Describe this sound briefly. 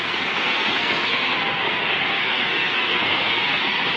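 River rapids rushing over rocks: a steady, even roar of fast water.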